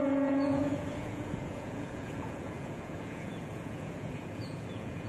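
WAG-9 electric locomotive horn sounding a long blast that cuts off about half a second in, followed by a steady low rumble as the locomotives approach.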